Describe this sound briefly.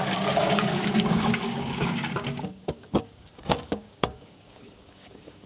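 Thick milkshake poured in a heavy stream from a large vessel into a big steel pot, splashing and gurgling as it fills.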